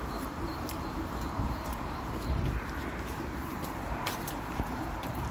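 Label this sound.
traffic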